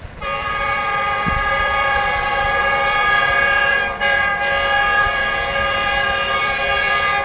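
Approaching Pakistan Express locomotive's horn sounding one long multi-note blast, starting about half a second in, dipping briefly about four seconds in and ending near the end. The horn is warning people to clear the track ahead of the fast train.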